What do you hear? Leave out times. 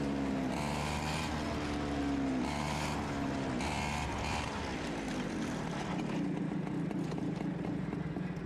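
A pack of KA100 two-stroke racing kart engines at full throttle passing one after another, each going by with a falling pitch.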